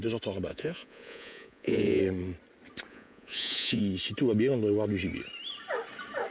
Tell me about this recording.
Une battue organisée sous le mont Julien, on entend les chiens qui pistent une demie douzaine de sangliers. A beat organized under the mount Julien, one hears the dogs that track half a dozen wild boars.